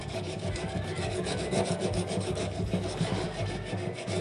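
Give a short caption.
Sandpaper rubbed by hand over a soldered patch on a Honda Tiger motorcycle's steel fuel tank, in rapid, continuous back-and-forth strokes. This is the sanding that smooths the solder repair flush with the tank.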